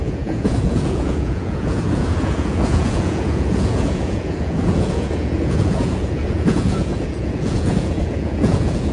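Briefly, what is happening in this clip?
Freight train cars rolling past: a steady rumble of steel wheels on rail with a regular clickety-clack as the wheels cross rail joints.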